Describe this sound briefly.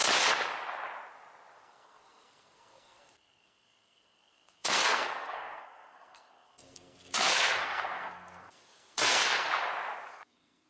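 Five shots from a Savage Axis II bolt-action rifle chambered in .350 Legend, fired while sighting in its scope.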